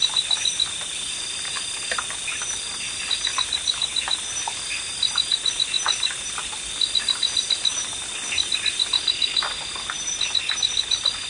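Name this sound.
cricket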